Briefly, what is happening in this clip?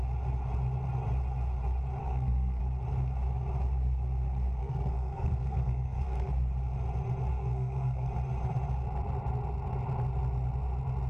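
Loud, steady wind rush on a bicycle-mounted camera's microphone during a fast road-bike descent.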